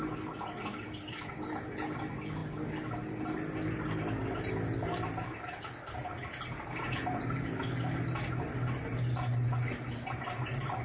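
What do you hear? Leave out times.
Aquarium double sponge filter bubbling and trickling, air bubbles rising up its lift tube and breaking at the water surface, with a low hum underneath that swells and fades.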